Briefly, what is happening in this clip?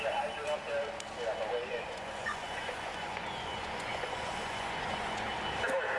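Fireground commotion: voices over fire apparatus.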